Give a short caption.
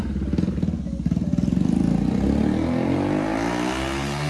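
Bajaj Pulsar NS200's single-cylinder engine through a loud aftermarket Akrapovic exhaust, running at low revs with a pulsing beat.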